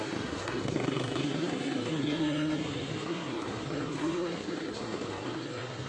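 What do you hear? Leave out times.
Ambulance engine idling steadily.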